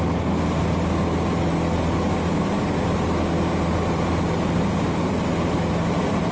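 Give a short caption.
Cessna 150's Continental O-200 four-cylinder engine and propeller running steadily at full takeoff power, heard from inside the cabin through the takeoff roll and initial climb.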